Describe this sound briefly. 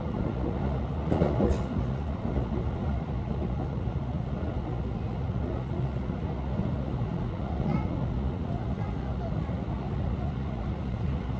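JR Tokaido Line electric train running at speed, heard from inside the car.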